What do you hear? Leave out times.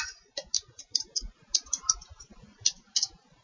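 Computer mouse clicks and keyboard keystrokes: sharp single clicks scattered through.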